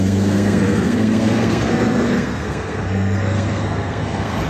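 Road traffic passing close by: motor vehicle engine and tyre noise, loud and steady, with a low engine hum that eases a little about two and a half seconds in.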